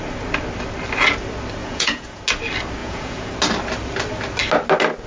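A short piece of steel coat hanger wire clicking and tapping against a workbench top as it is handled, in a string of about six light metallic ticks spread unevenly over a few seconds.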